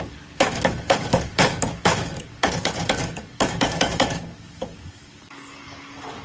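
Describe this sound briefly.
A cordless impact driver whirs briefly.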